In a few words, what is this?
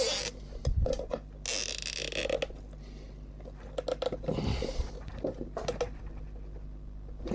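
zip tie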